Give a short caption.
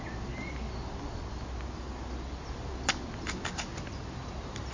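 A football being juggled on a street, its touches coming as sharp taps.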